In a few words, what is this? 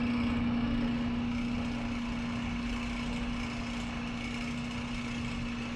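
machine hum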